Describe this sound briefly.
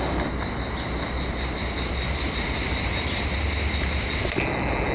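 A steady, high-pitched chorus of chirring insects.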